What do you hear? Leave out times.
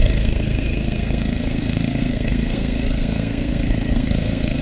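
Small go-kart engine, about 5–6 hp, running steadily while the kart is driven.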